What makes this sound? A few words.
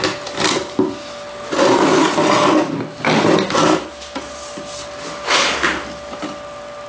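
rubbing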